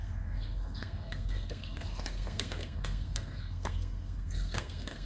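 A clear plastic bag crinkling in sharp clicks as a kitten moves around inside it. The crinkling is thickest in the middle of the stretch, over a low steady hum.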